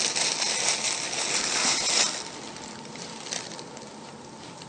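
Plastic food packaging rustling and crinkling for about two and a half seconds, then quieter handling with a faint tap.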